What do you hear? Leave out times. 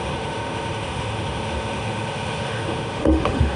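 A steady machine hum in the background.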